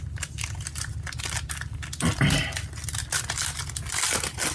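Foil trading-card pack wrapper being torn open and crinkled by hands, in short irregular rustles, with a louder burst a little past two seconds in and another just after four seconds.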